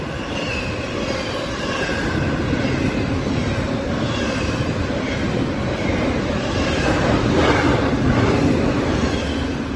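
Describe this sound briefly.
Double-stack intermodal freight train passing at speed: a steady rumble and rattle of steel wheels on the rails.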